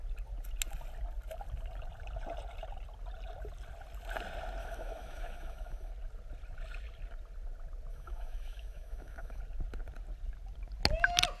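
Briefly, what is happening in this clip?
Muffled underwater sound of a river pool, heard through a waterproof camera housing: a low steady rumble of moving water with scattered clicks and bubbling as a swimmer moves nearby.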